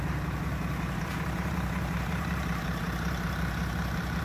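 Isuzu 6HL1 inline-six diesel truck engine idling steadily. It runs smoothly, with no piston slap from the number 6 cylinder.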